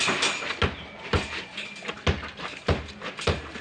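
A hammer striking a cement-plastered wall to break it down: about six sharp blows, roughly one every half second to second.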